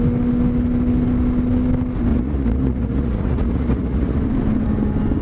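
Motorcycle engine running at a steady high pitch while riding, with heavy wind noise on the microphone; the pitch drops slightly near the end.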